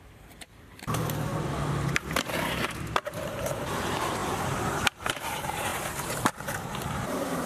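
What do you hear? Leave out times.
Skateboard on concrete: polyurethane wheels rolling, trucks and deck grinding and sliding along a concrete ledge, with repeated sharp cracks of tail pops and landings.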